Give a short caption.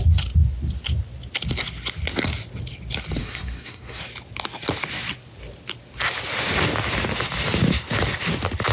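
Hands squeezing, rubbing and handling foam squishy toys against a fabric bedspread: soft, irregular crackling and rustling.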